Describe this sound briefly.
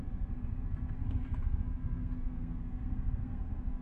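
Steady low hum and rumble of background machine noise.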